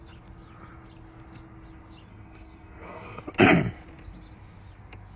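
A man coughs once, sharply, about three and a half seconds in, just after a short intake of breath.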